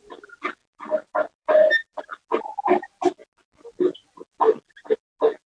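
Whiteboard marker squeaking faintly against the board in a quick run of short strokes, about three a second, as a math expression is written.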